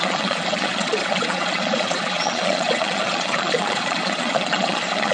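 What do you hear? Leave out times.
Mountain creek running over rocks, a steady babble of small splashes and trickles.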